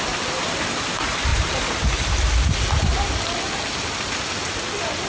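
Steady rushing hiss of a small waterfall pouring into a koi pond. A low rumble on the microphone comes in briefly, from about one to three seconds in.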